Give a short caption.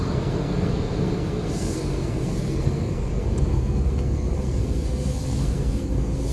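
A car driving slowly, heard from inside the cabin.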